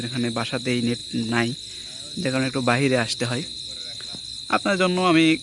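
Crickets chirring in one steady, high, unbroken tone at night, under a man talking.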